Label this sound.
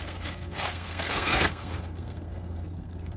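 plastic wrapping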